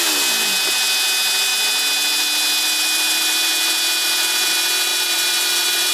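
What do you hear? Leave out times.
Kawasaki Z1000 inline-four with an IXIL exhaust on a roller dyno.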